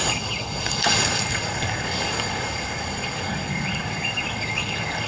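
A single sharp click about a second in, over quiet outdoor background with faint bird chirps in the second half.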